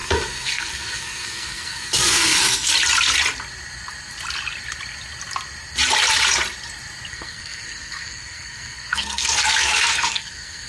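Cupfuls of water poured from a plastic measuring cup into a large metal cooking pot: three separate pours, the first the longest and loudest.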